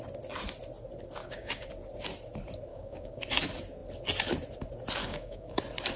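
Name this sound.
slime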